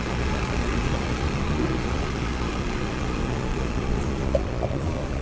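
Hong Kong double-decker electric tram in motion, heard from its upper deck: a steady low rumble of the ride, mixed with street traffic.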